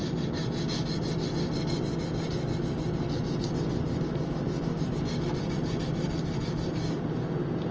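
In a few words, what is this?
knife sharpening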